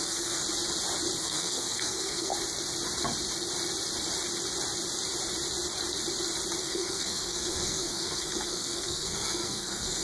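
Steady rushing of water.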